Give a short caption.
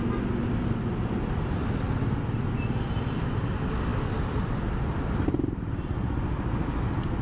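Yamaha NMAX scooter's single-cylinder engine running while riding through traffic, under a steady low wind rumble on the microphone.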